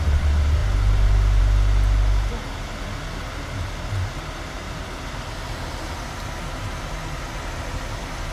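Road and engine noise inside a moving car's cabin: a heavy low rumble for the first two and a half seconds that drops off suddenly, then a quieter steady hum.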